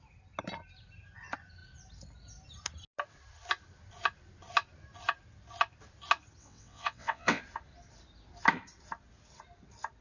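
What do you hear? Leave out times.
Knife blows on wooden boards. First a cleaver chops raw chicken on a wooden chopping board.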